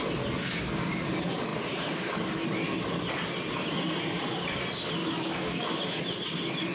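Hand milking of a cow: streams of milk squirting from the teats into a metal pail already holding frothy milk, in a steady rhythm of alternating strokes.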